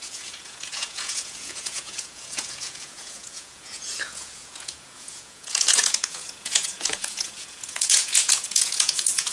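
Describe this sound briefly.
Pokémon TCG Unified Minds booster pack being torn open by hand.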